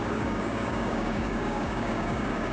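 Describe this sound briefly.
A steady low rumble of running machinery.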